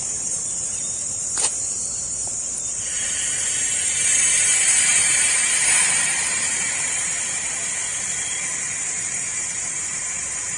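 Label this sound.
insects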